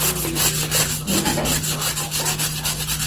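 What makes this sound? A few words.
painting strokes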